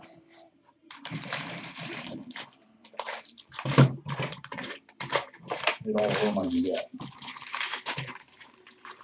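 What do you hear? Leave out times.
Foil wrappers of baseball card packs being torn open and crinkled by hand, with cards handled and shuffled.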